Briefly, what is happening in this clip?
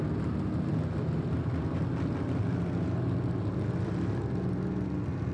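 Several dirt-track B-modified race cars' engines running and revving together, their pitch climbing as they pick up speed.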